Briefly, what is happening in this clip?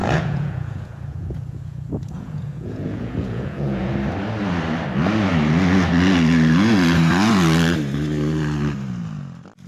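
Suzuki motocross bike engine revving, its pitch climbing and falling again and again.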